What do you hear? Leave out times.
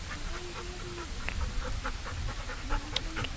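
A golden retriever close by, making faint whining sounds over a steady low rumble.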